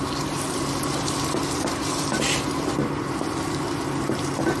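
Onion and tomato masala frying in oil in a non-stick kadhai with a steady sizzle, as a spatula stirs it and taps sharply against the pan several times.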